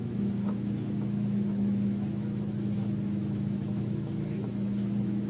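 Steady low hum with a faint tick about half a second in, in an otherwise quiet room.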